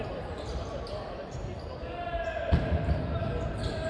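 Futsal play in a sports hall: the ball being kicked and bouncing on the wooden court, with a few sharp knocks and players' calls echoing in the hall.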